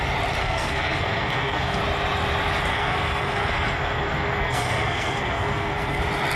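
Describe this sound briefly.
Weeds and grass being pulled up by hand from dry, stony soil: scattered short rustles and snaps of stems throughout, over a steady low background rumble.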